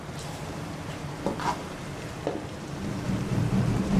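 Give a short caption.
Spiced onion-tomato masala and oil sizzling steadily in a metal pot, while a steel spoon scrapes and clinks against the pot several times as the masala is scooped out onto a plate.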